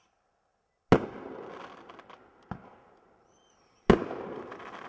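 Patriotic Dominance 10-shot firework cake firing. A shell climbs with a high whistle and bursts with a loud bang followed by a long crackling tail, about a second in. Then comes another launch thump, a second whistle and a second loud bang with a crackling tail near the end.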